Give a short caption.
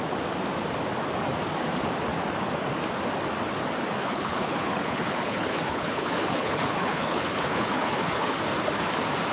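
Shallow, fast trout stream rushing over rocks and riffles, a steady water noise.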